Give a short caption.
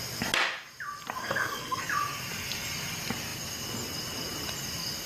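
A few sharp clicks and knocks from handling a Leatherman Surge multitool and a wine glass on a glass desktop, over a steady high-pitched whine. Short chirping sounds come and go.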